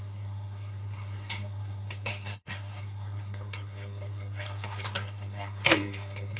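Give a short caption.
Scattered clicks, scratches and scrapes of fingers working at the rusty metal frame of an LED floodlight housing and pulling a cable loose from it, over a steady low hum.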